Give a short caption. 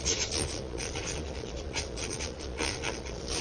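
Marker drawing on sketchbook paper: many short, faint strokes of the felt tip across the page.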